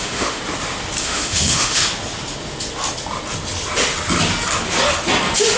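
Pug whimpering briefly a couple of times, with a soft thump a little under one and a half seconds in and a few faint taps.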